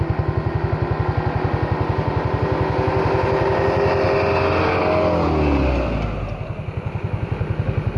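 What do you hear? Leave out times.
Close motor vehicle engine running under way.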